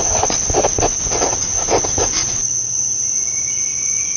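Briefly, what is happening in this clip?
Insects chirring in a steady, high-pitched drone.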